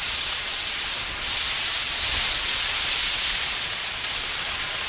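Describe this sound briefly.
Burning emergency road flare hissing steadily, its level swelling and dipping a little as it is swung side to side.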